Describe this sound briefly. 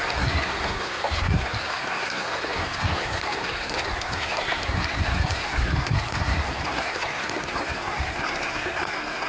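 Shallow creek water trickling and running over rocks as a steady hiss, with irregular low bumps on the microphone.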